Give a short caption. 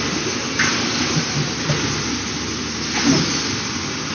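Bottled-water production line running: a steady hissing machinery din.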